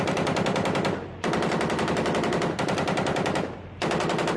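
A 7.62 mm M240 medium machine gun firing in rapid automatic bursts of about a second each, separated by short pauses.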